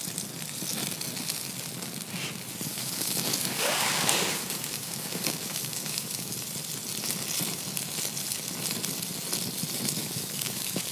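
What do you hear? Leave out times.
Bacon sizzling in a wire grill over a wood campfire.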